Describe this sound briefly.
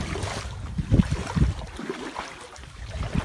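Wind blowing on the microphone over small waves washing at the shoreline.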